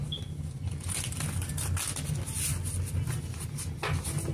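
Tarot cards being handled and shuffled: a series of sharp snaps and papery rustles, with a few louder flicks about a second apart and two near the end, over a steady low hum.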